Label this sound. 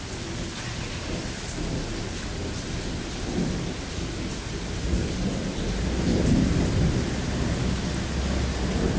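thunder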